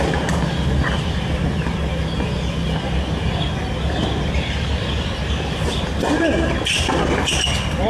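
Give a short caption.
A tennis point on an outdoor hard court.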